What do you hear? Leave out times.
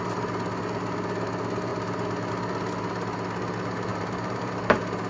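Film projector running: a steady mechanical whirr and rapid clatter with an even hum, broken by a few sharper clicks.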